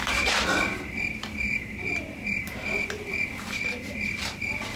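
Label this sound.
cricket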